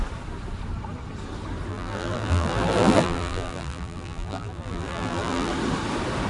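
Small waves washing up onto the sand at the water's edge, with one louder wash about two and a half seconds in, over faint voices of beachgoers.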